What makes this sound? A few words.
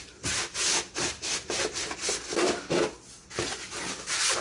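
paper towel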